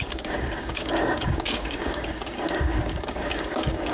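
Bicycle rear derailleur rattling and clacking as the bike rolls over a rough dirt road: irregular light ticks and rattles, with one sharper clack about four seconds in. The rider takes the clacking for the derailleur moving about.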